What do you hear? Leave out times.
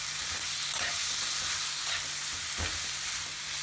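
Food frying with a steady sizzle in a wok: mushrooms in onion paste, stirred with a metal spoon that scrapes and clicks against the pan now and then.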